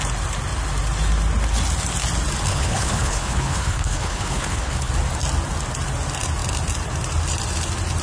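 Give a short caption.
Chicken wings sizzling over glowing charcoal on a kettle grill: a steady hiss dotted with small crackles and pops, over a low rumble.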